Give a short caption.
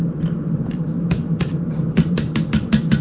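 Scattered small clicks and ticks of a GEPRC CineLog 35 FPV drone's frame and parts being handled during disassembly, with a quick run of about a dozen clicks late on, over a steady low hum.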